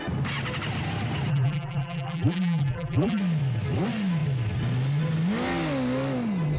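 Sport bike engine idling, then revved in neutral with three or four quick throttle blips that rise and fall in pitch, and a longer rev held briefly near the end.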